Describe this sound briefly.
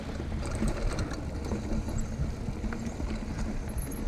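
Schwinn Axum mountain bike being ridden along a dirt forest trail, heard from a rider-mounted camera: a steady low rumble of wind and tyre noise, with many small knocks and rattles from the bike over the rough ground.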